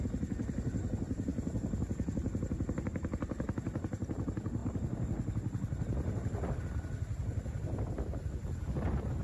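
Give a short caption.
CH-47 Chinook tandem-rotor helicopter hovering low, its rotors beating in a fast, steady, loud pulse.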